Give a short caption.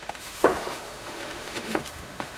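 Plastic dash and steering-column trim being pulled loose and handled.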